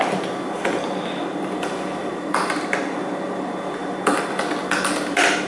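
Typing on a laptop keyboard: soft, uneven key clicks, a few scattered at first, then a quick run of keystrokes over the last two seconds.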